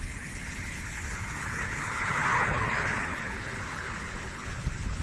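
Tesla electric race car passing at speed, heard only as a swell of tyre and wind noise that peaks about two and a half seconds in and fades, with no engine sound. Under it, the steady rush of a mountain river.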